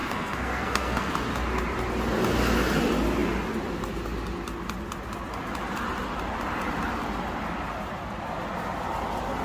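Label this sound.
car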